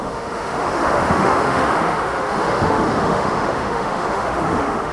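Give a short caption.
Sea waves breaking and washing up the beach.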